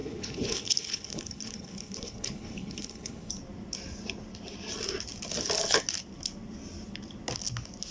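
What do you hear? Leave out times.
Eating from a paper ice cream cup with a wooden spoon: scraping and crinkling of the cup and mouth sounds of chewing.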